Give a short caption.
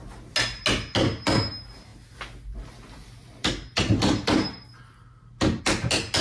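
A hammer tapping steel door hinge pins down into their hinges to seat them, in four quick bursts of several taps each. A faint metallic ring follows some of the strikes.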